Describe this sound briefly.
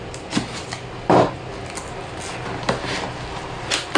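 A box being opened and its packaging handled by hand: scattered short rustles, scrapes and taps.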